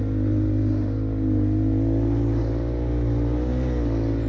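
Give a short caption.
2004 Yamaha Bear Tracker ATV's single-cylinder four-stroke engine running through an aftermarket FMF exhaust while riding, its pitch rising and falling with the throttle.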